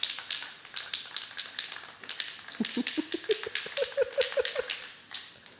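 A man laughing: a run of breathy bursts of laughter, turning into quick voiced 'ha-ha-ha' pulses that rise in pitch about halfway through.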